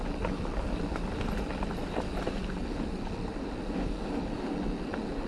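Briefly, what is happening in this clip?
Mountain bike being ridden along a dirt trail: a steady rush of tyre and wind noise, with scattered sharp clicks and knocks from the bike.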